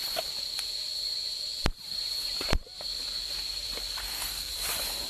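Insects chirring in a steady high drone, with two sharp thumps less than a second apart about one and a half seconds in.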